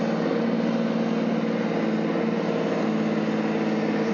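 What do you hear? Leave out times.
Traxxas TRX-4 RC crawler's electric motor and geared drivetrain whining steadily as it crawls.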